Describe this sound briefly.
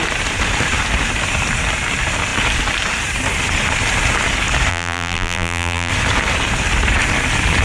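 Mountain bike riding fast downhill over a trail of dry fallen leaves: a continuous crackling rush of tyres through the leaves with small knocks over bumps, and wind rumbling on the camera microphone.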